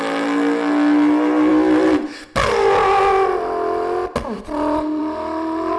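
A man's vocal imitation of car engines revving, made with his mouth against a paper towel roll. There is one long note that slowly rises in pitch. After a short break comes a higher note that glides down and holds, then a third held note that cuts off suddenly near the end.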